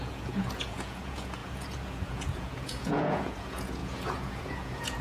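Close-up wet eating sounds: chewing and lip smacks on saucy braised pork, with scattered small clicks and one louder wet smack about three seconds in.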